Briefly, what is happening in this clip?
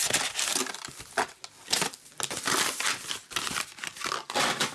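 Plastic wrap and foil trading-card packs crinkling and crackling irregularly as they are handled.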